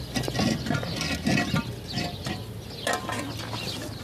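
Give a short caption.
Irregular knocks and scrapes of hollow concrete blocks being set down and shifted into place on stony dirt ground, with a few sharper knocks.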